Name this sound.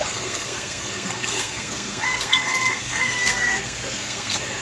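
animal call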